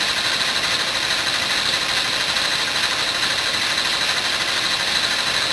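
Maytag front-load washing machine running, a faint steady whir and hiss with no knocks or thumps.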